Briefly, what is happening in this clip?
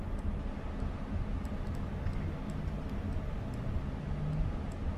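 Scattered, irregular clicks of a computer mouse and keyboard over a steady low rumble of background noise.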